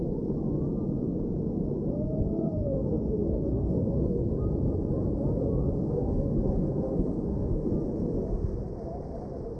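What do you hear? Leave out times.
Muffled, steady rush of splashing and spraying water at a water park, with faint distant voices calling out now and then.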